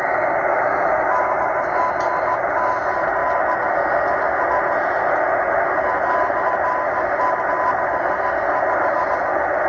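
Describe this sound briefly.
Morse code from the M12 number station received on a shortwave radio in upper sideband: a keyed beat tone of about 1 kHz sending in runs with short pauses between them, over a steady layer of shortwave hiss and a faint steady whistle.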